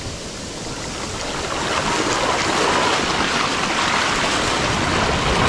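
Ocean wave wash rushing up over wet sand, a steady hiss of foam and water that slowly grows louder.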